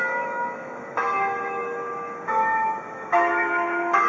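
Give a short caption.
Church bells ringing in a tower: about ten uneven strikes of several bells at different pitches, each ringing on, over the steady noise of the river.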